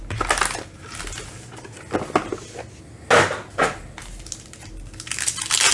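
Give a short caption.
Foil trading-card pack wrappers being torn open and crinkled by hand. Lighter handling noises come first.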